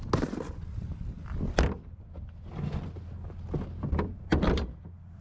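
Cardboard boxes being put back into a rubbish bin: a string of about seven sharp knocks and thuds, the loudest just after the start, near two seconds and near the end, over a steady low hum.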